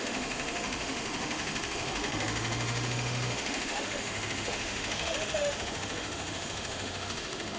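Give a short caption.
A vehicle engine running steadily at idle, with faint bystanders' voices murmuring in the background.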